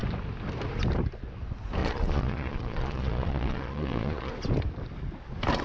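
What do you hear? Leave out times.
A mountain bike riding fast down a dirt trail: steady wind noise on the camera's microphone and tyres rolling over dirt, with the clatter and knocks of the bike over bumps and jump landings scattered throughout.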